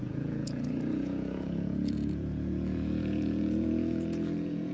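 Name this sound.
vehicle engine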